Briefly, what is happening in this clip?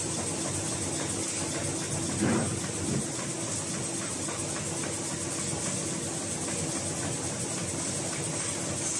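Automatic high-speed paper mounting machine running steadily: a continuous mechanical clatter and hum as sheets feed through.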